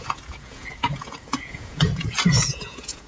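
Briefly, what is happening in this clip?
Slime being squeezed and kneaded by hand, giving irregular wet clicks and pops.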